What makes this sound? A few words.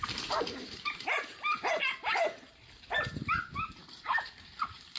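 dog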